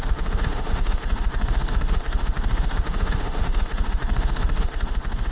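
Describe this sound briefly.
A steady, rapid mechanical clatter over a low rumble.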